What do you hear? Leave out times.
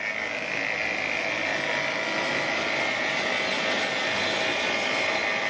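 Food production-line machinery running: motors and mixing and cutting machines giving a steady mechanical hum with a high whine.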